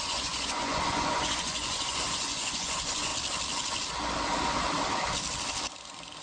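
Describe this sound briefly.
Benchtop belt sander running with the base of a small maple cup held on the belt.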